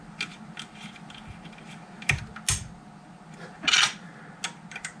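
Light clicks and taps of small metal parts being handled as a mounted grinding point is fitted to a pencil grinder in a lathe tool post, with a louder, longer rattle about four seconds in.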